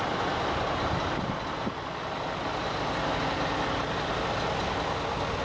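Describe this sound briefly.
Scania P400 tipper truck's six-cylinder diesel engine idling steadily, heard close up.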